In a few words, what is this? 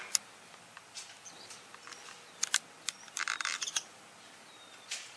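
bird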